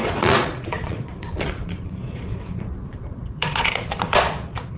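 Plastic grooming-vacuum attachments and hose being handled and fitted together: a few sharp plastic clicks and knocks, one about half a second in and a short cluster near the end, with soft handling rustle between.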